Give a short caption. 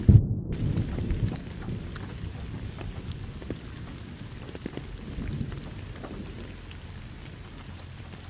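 Steady hiss of rain with low rolling rumbles of thunder.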